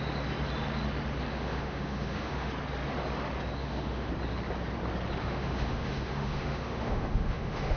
開元港, Koto island - Small port
Small port, Traffic Sound, Sound tide
Zoom H2n MS +XY